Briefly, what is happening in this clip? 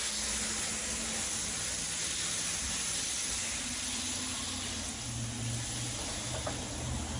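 Ground meat sizzling hard in a pan over a gas grill, with the rush of flames flaring up out of the pan and a few light spatula clicks.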